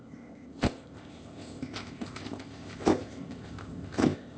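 Handling noise: three short knocks and rubs, spread over a few seconds, against quiet room tone.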